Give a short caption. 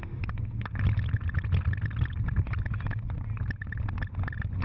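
Car being driven hard, heard from inside the cabin: the engine runs loud under load.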